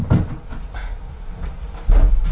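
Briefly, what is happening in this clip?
Kitchen clatter.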